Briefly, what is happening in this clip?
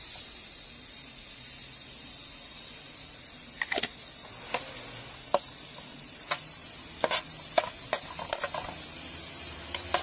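Chopped onions sizzling in hot oil in a large metal pot, with a steady hiss, while a metal spoon stirs them, scraping and clinking against the pot many times.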